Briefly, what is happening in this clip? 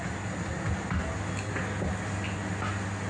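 Hands working dough on a stone countertop: irregular knocks and taps as the dough is pressed and turned, over a steady low hum.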